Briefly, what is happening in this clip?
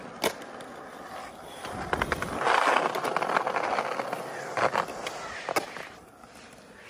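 Skateboard wheels rolling on concrete, with several sharp clacks of the board hitting the ground.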